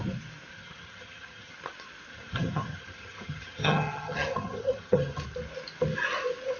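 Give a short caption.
Diced onions sizzling steadily in oil in a non-stick frying pan. A wooden spatula scrapes and stirs against the pan several times, some strokes with a brief squeak.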